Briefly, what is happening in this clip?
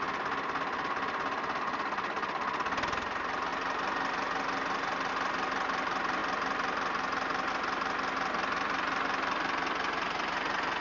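Fendt Farmer tractor's diesel engine running steadily.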